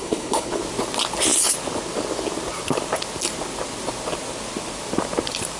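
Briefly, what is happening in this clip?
Close-miked chewing and mouth sounds of a person eating soft layered crêpe cake, with scattered small wet clicks and a handful of short, louder bites spread through.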